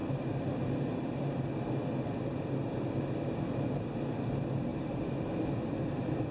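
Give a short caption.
Laserwash G5 MaxAir overhead dryer blowers running, a loud, even rush of air with a low hum, heard from inside the car. This is the dryer the owner says does nothing but make noise, barely moving the water droplets on the car.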